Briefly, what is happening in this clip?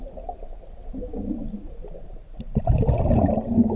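Scuba diver breathing through a regulator underwater.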